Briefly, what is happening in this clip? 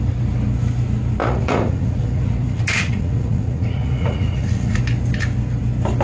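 Scattered clinks and knocks of metal hand tools and bolts being handled and set down on a snowmobile's tunnel.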